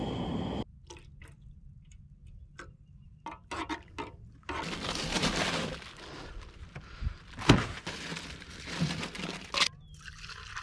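Camp-cooking handling sounds. The first second holds the hiss of a gas camp stove and boiling water. Then come scattered clicks and knocks, a rustling burst of rummaging in a cooler, and one sharp loud knock after the middle. Near the end, hot chai pours from the pot into a cup.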